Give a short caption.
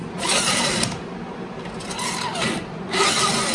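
Head of a Bessey parallel clamp sliding along its steel bar, pushed back and forth in four quick strokes with a rubbing, rasping sound. The bar and head have been cleaned of dried glue, waxed and lubricated with silicone spray, so the head travels freely.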